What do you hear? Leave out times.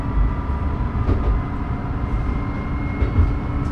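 Diesel railcar running along single track, heard from the cab: a steady low rumble of engine and wheels on rail, with a whine that climbs slowly in pitch and scattered sharp clicks from the rail joints.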